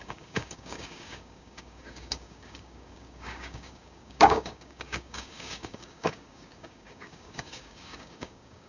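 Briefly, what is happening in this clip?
A large hardcover book being handled: its cover opened and its pages turned.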